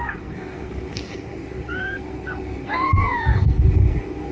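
Newborn Japanese Bobtail kittens mewing faintly: a short high cry right at the start, a couple of small squeaks around two seconds in, and a longer rising-then-falling mew about three seconds in. Low thumps sound during and just after the long mew.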